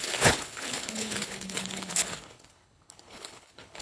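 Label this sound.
plastic bag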